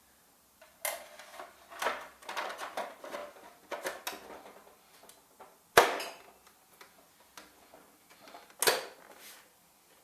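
Outer case of a Baratza Virtuoso burr coffee grinder being fitted down over its frame by hand: a run of short scrapes and rattles, then a sharp knock about five and a half seconds in as it seats, and another knock near the end of the handling.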